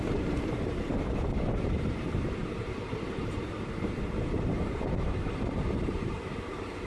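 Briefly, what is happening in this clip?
Passenger train coaches running on the track, heard from the open coach door: a steady rumble with wheel clacks.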